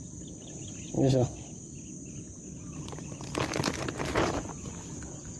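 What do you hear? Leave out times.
Steady high-pitched chirring of insects from the grassy creek bank.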